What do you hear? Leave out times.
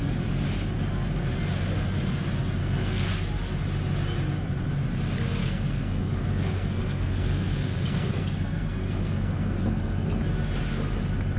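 A lobster boat's engine running steadily under way.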